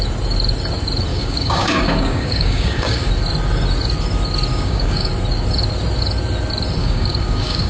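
Insect chirping in an even rhythm, a high-pitched chirp about twice a second. A brief louder noise comes about two seconds in, and a single click about a second later.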